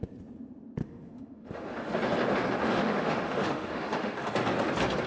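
A rushing noise with scattered knocks that swells up a couple of seconds in and slowly fades away, after a few faint clicks.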